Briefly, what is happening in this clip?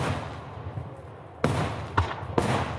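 Pirotecnica Cavour daytime fireworks: aerial shells bursting overhead in a rapid, irregular string of sharp bangs, each echoing. The bangs come in flurries that start afresh several times.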